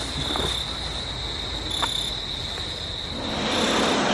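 Crickets chirping faintly in a steady high trill. A little after three seconds in, a soft hiss rises as fine white grains are poured.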